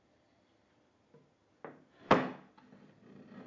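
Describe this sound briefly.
Parts of a circular saw being handled and set down: a series of short clicks and knocks.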